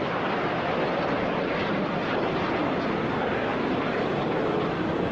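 CT-114 Tutor jet flying overhead, its single J85 turbojet engine giving a steady rushing jet noise.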